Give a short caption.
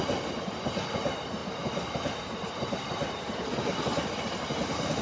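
A freight train of bogie oil tank wagons rolling past at speed, the wheels clattering continuously over the rails, with a steady high-pitched whine over the rumble.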